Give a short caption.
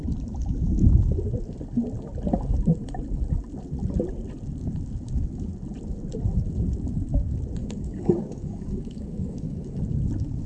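Muffled underwater water noise.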